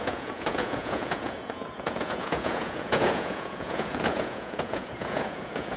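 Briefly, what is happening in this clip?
Fireworks and firecrackers going off non-stop: a dense, irregular crackle of bangs and pops, over the voices of a crowd.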